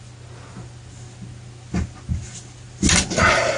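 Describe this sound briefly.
Hand tools working on a metal cable-TV tap.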